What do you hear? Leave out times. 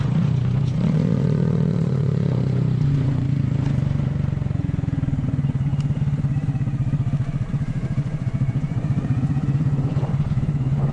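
Motorcycle engine running at low speed.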